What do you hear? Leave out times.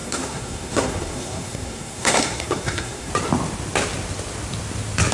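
Badminton rackets striking the shuttlecock in a doubles rally: about a dozen faint, sharp hits at uneven intervals.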